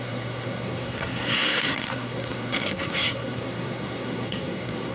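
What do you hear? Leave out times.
Camera handling noise.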